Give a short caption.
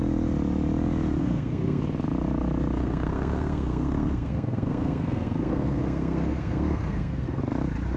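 Gas Gas 350 four-stroke single-cylinder enduro motorcycle running hard on a dirt trail, its revs rising and falling repeatedly with the throttle.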